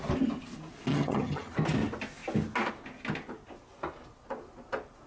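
Irregular plastic clicks and knocks as a refrigerator ice maker and its wiring plug are handled and fitted inside the freezer compartment.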